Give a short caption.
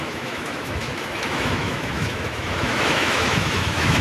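Heavy rain pouring down, a steady hiss, with gusts of wind buffeting the microphone.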